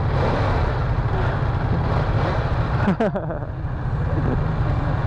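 Inline-four sport bike engine being revved at a standstill, the throttle twisted so the exhaust runs loud for several seconds. There is a short dip about two and a half seconds in before it picks up again.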